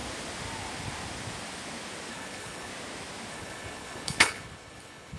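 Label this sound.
slingshot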